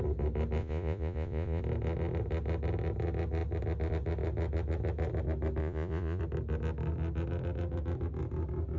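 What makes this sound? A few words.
car engine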